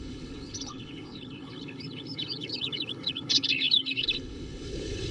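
Small birds chirping: a rapid run of high notes that swing quickly up and down in pitch, starting about half a second in and stopping a little past the middle, over a steady low outdoor background.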